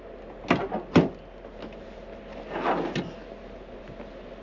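Pickup truck tailgate being unlatched and let down: two sharp clunks about a second in, then a longer scraping sound near three seconds that ends in a click.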